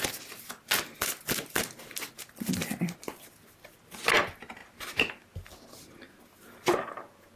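Tarot cards being shuffled and drawn by hand: irregular light snaps and taps of card stock, with one sharper snap about halfway through.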